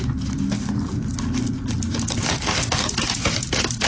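Tarot cards being shuffled and handled: a run of quick, light papery clicks and flicks, thickest about halfway through.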